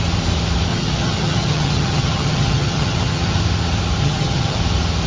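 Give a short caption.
Cessna's engine and propeller running steadily in level cruise flight, heard from inside the cockpit.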